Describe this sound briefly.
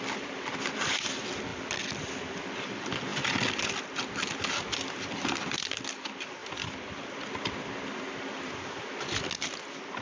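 Cardboard craft-kit boxes being handled by hand: scattered taps and knocks, with stretches of rubbing and rustling. A faint steady hum runs underneath.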